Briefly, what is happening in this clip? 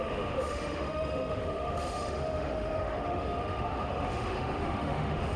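Mexico City Metro train running through the station: a steady loud rumble with high whining tones, one of them slowly rising in pitch.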